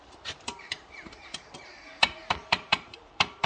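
A run of light, irregular taps from a bricklayer's trowel, knocking freshly laid bricks down through a spirit level to bring them level on their mortar bed. About a dozen short knocks, the sharpest about two seconds in.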